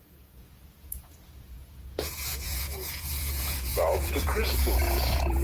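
First-generation Teddy Ruxpin's built-in cassette player starting a story tape: quiet for about two seconds, then tape hiss and a low hum come up suddenly, with the first faint sound of the recording near the end. The player runs slow, which the owner puts down to an off speed adjustment or worn belts.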